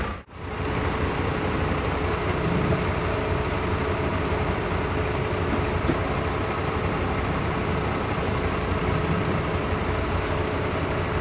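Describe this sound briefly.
Fire engines' diesel engines idling steadily, a low rumble with a faint steady tone.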